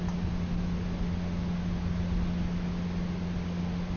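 Steady background hum with an even hiss over it, unchanging throughout; one faint tick about a third of a second in.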